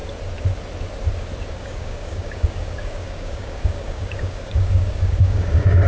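Muffled underwater rumble of stream current against a GoPro in its waterproof housing, with irregular low thumps that grow louder over the last second or so.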